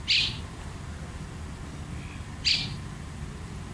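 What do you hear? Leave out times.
Common mynas calling.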